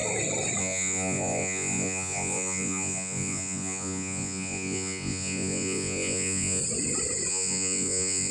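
A small waterfall and stream running over rocks, a steady rushing of water, with a steady high-pitched drone over it.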